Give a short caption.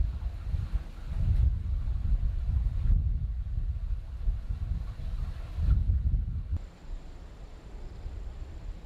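Wind buffeting the microphone: a loud, gusty low rumble that swells and fades irregularly.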